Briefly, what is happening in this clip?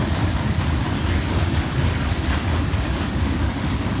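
Freight cars, tank cars, hoppers and boxcars, rolling steadily past: a continuous low rumble of wheels on rail with clacking over the joints.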